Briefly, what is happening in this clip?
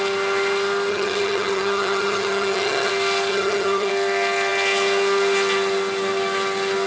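Martin Jetpack's two-stroke V4 petrol engine driving its twin ducted fans, running with a steady whine while the machine hovers.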